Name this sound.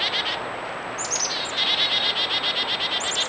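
animal call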